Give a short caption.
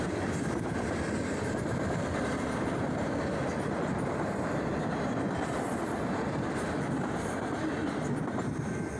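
Freight train cars rolling past at a grade crossing.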